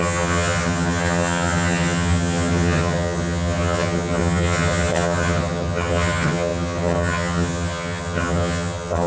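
Wooden spatula stirring and scraping through fried mash (urad) daal in an aluminium pot, with a steady sizzle from the hot oil as just-added yogurt cooks in. A few light clicks of the spatula against the pot.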